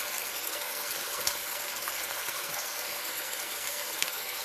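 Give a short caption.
Thin steaks frying in hot oil in a deep skillet: a steady sizzle and bubbling, with a few small clicks.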